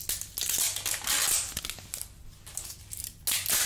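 Thin clear plastic wrapping crinkling and rustling as it is handled, in a run of sharp crackles; the loudest come about one and a half seconds in and again near the end.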